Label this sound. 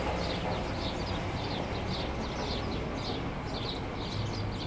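birds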